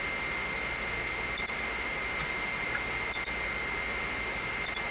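Three computer mouse clicks, each a quick press-and-release pair, about a second and a half apart, over faint room tone with a thin steady high whine.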